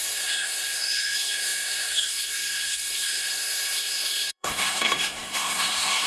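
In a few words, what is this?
router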